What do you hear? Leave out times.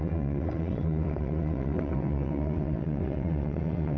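Class 170 Turbostar diesel multiple unit running at speed, heard inside the passenger saloon: a steady low rumble of the underfloor diesel engine and the wheels on the rails.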